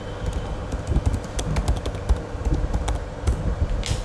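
Typing on a computer keyboard: a run of irregular key clicks starting about half a second in, over a steady low background hum.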